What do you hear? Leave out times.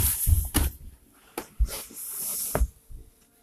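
Irregular low thumps and a brushing noise from a handheld phone being moved and bumped close to the microphone.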